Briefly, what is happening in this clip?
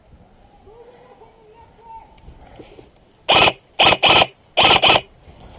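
Systema PTW airsoft rifle firing close to the microphone in strings of quick single shots.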